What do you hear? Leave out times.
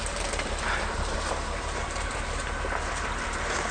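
Fishing boat's motor running steadily with a low drone, with a few faint knocks and clicks over it.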